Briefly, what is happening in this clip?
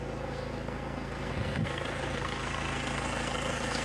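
Vehicle engine idling steadily, an even low hum.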